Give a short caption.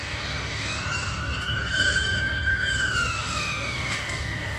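Emergency vehicle siren wailing.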